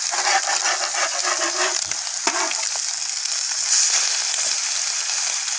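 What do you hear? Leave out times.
Food sizzling in a frying pan with a steady hiss, while a utensil stirs it in a few scraping strokes.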